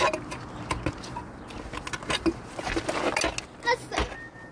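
Sharp knocks and clinks of hard objects striking, about half a dozen at irregular intervals, the loudest about three seconds in.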